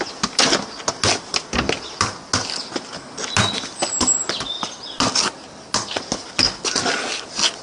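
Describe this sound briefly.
Football being kicked and bouncing off a breeze-block wall and the ground.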